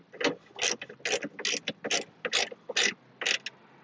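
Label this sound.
ratchet wrench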